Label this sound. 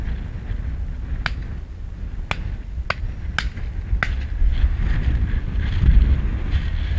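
shotgun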